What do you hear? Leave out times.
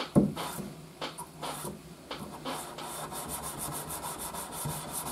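Flat hand file scraping across a steel knife blade as the bevel is filed by hand: a few separate strokes.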